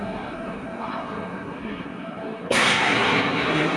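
A spoken countdown over a steady hum. Then, about two and a half seconds in, the JF-12 hypersonic shock tunnel fires: a sudden loud blast turns into a steady rushing noise that carries on.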